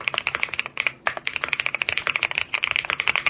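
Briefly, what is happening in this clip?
Fast, continuous typing on a Qwertykeys QK80 mechanical keyboard with lubed Bsun Raw linear switches, PBT keycaps, a polycarbonate plate and foam-filled case. A single click comes first.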